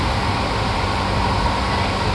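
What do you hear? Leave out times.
Running sound of Seibu electric train set 263F heard from inside the car.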